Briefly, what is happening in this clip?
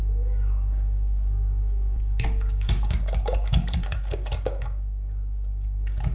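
A metal fork whisking eggs in a glass bowl.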